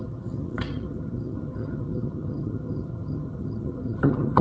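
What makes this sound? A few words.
cricket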